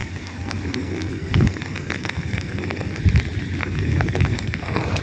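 Light rain pattering, with scattered sharp drop clicks on the microphone over an irregular low rumble of wind buffeting.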